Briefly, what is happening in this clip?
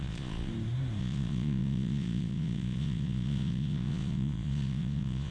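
A 2018 Sea-Doo RXT-X 300 personal watercraft running under way: its supercharged three-cylinder Rotax engine, fitted with a Riva Racing free-flow exhaust, is loud and continuous.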